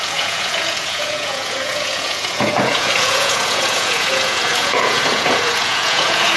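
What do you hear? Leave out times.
Mutton pieces sizzling in hot oil with onion and tomato in a pressure cooker, stirred with a wooden spatula.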